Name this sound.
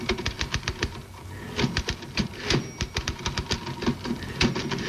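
typewriter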